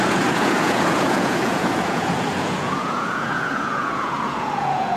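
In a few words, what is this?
siren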